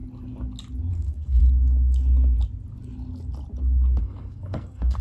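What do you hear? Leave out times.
Close-up chewing and biting: two people eating a breakfast of rice, fried eggs and meats with their hands, with short wet smacks and clicks and stretches of low rumble.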